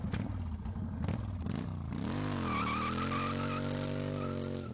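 V-twin cruiser motorcycle doing a burnout: the engine revs up and is held high while the spinning rear tyre squeals with a wavering whine, then the revs drop near the end.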